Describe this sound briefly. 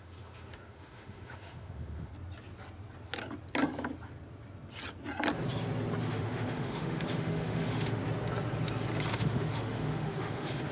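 Knocks and clicks of a pine board and metal hand tools being handled on a wooden worktable.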